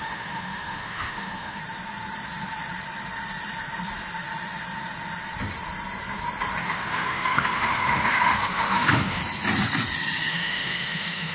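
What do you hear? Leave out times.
Steady hiss of steam from a 7¼-inch gauge De Winton vertical-boiler steam locomotive standing in steam, with a few faint knocks.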